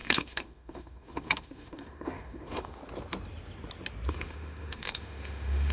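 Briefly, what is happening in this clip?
Metal wrench clicking and clinking on the seatbelt anchor bolt of an old pickup as the bolt is worked loose, in short irregular clicks.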